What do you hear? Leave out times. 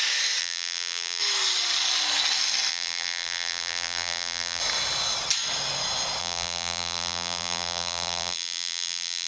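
Angle grinder cutting through steel flat bar with a thin cut-off wheel: a steady motor whine over a hiss from the cut.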